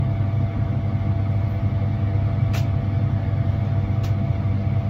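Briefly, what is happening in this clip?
Steady low electrical-sounding hum with a few sharp clicks of small parts being handled.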